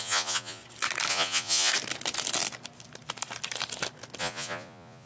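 Plastic foil booster-pack wrapper of a Pokémon card pack being torn open and crinkled by hand: a dense run of crackling, loudest about one and a half seconds in, thinning to softer crinkles and stopping about four and a half seconds in.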